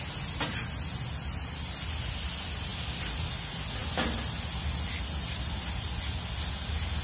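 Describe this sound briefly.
Steak and vegetables sizzling on a hot flat-top griddle, a steady hiss, with a few sharp clicks of metal spatulas scraping and tapping on the griddle surface.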